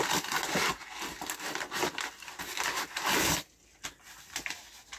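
Brown paper mailing bag and paper packaging rustling and crinkling as hands rummage inside and pull the parcel out, with one loud tear of the paper wrapping a little over three seconds in.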